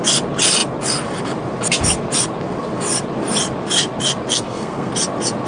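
Black marker drawing short lines on painted corrugated cardboard: a faint run of short scratchy strokes, about two or three a second.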